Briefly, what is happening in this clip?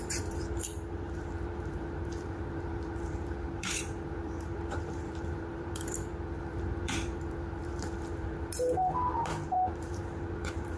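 Metal fork and spoon clinking and scraping against a stainless steel bowl as rabokki noodles are lifted and eaten, in irregular sharp clicks, with eating sounds close to a clip-on mic. A steady low hum runs underneath.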